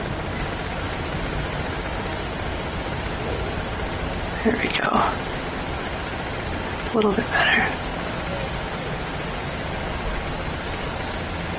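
Steady low hiss of room tone, broken twice by brief murmured vocal sounds from a woman, about four and a half seconds in and again about two seconds later.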